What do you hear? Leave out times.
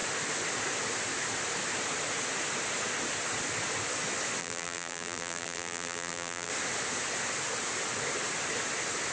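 Heavy rain pouring down steadily, a dense even hiss of falling water.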